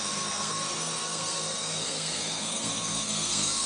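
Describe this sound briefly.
Dyson V10 cordless stick vacuum running steadily: an even rush of air with a thin high-pitched motor whine over it.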